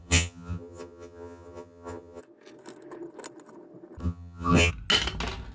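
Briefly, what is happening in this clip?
Pliers and side cutters clipping wires in a touch lamp's base.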